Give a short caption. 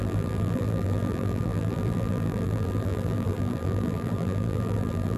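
Single-engine light aircraft's engine and propeller in flight, heard from inside the cockpit: a steady low drone under an even hiss, with no change in pitch.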